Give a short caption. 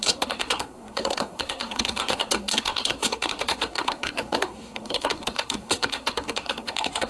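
Fast, continuous typing on an AJAZZ 308i Bluetooth keyboard with round typewriter-style keycaps: a dense run of key clicks broken by a few brief pauses.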